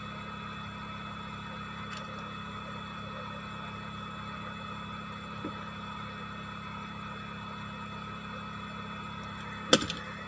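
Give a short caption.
Steady hum of a hot-air rework station's blower fan.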